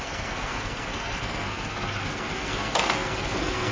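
Truck-mounted manlift's engine running steadily at idle, with a single sharp knock about three seconds in.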